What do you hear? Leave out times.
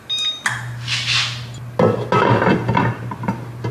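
Kitchen handling sounds.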